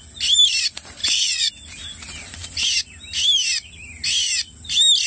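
White-rumped shama giving a steady run of short, harsh squawks, one to two a second.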